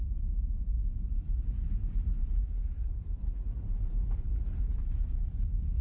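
Steady low rumble of a car driving along a rough, wet country lane, heard from inside the cabin: engine and tyre noise. It drops out for an instant near the end.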